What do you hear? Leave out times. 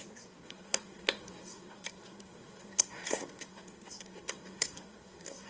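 Close-up eating sounds: chewing and biting soft food, a steamed bun and stir-fried tomato and egg, with many short irregular wet clicks and smacks of the mouth. A faint steady low hum runs underneath.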